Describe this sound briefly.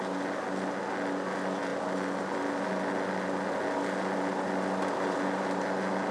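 Lawn mower's small engine running steadily under mowing load.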